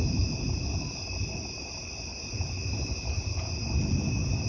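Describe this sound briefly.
Steady chorus of night insects, shrilling in several high, even bands. Under it, low rumbling swells rise and fade.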